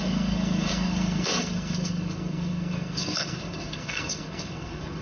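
Handling noise as a nylon fishing net is held up and a measuring tape is pulled along it: scattered clicks and rustles, with one sharp click about one and a half seconds in, over a steady low hum.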